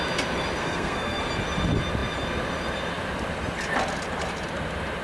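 Tail end of a mixed freight train rolling away over the rails: a steady rumble of wheels and cars, with a faint high squeal near the start that fades out. A heavier thump comes about two seconds in and a sharp clank about four seconds in.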